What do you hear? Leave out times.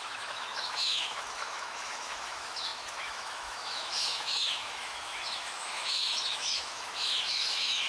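A chorus of birds chirping and calling.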